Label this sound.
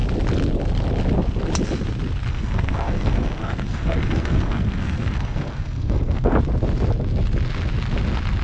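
wind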